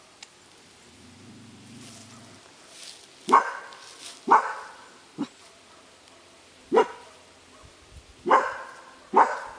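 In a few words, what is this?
dog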